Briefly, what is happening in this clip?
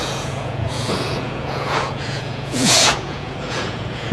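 A man breathing hard after heavy lifting.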